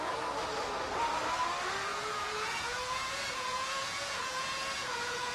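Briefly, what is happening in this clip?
Honda V10 engine of a 1990 McLaren Formula One car heard on board.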